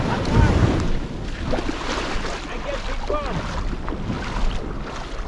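Small waves washing up and running back on a sand beach, with wind buffeting the microphone, strongest about half a second in.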